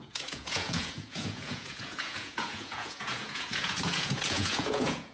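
A dog's paws and claws clattering in quick, irregular taps as it runs down wooden stairs and across a hardwood floor. Near the end comes a brief, much louder thud.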